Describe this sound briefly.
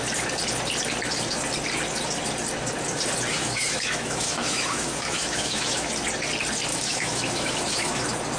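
Thin stream of running tap water splashing onto a sardine and a wooden cutting board as fingers rinse and rub the fish, a steady patter with many small splats and ticks.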